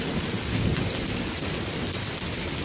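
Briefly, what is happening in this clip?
Heavy rain falling steadily, with thunder rolling over it several times.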